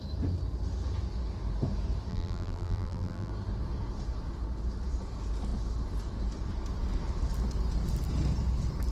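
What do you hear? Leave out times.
Steady low rumble of a car's engine and road noise heard from inside the cabin in slow traffic.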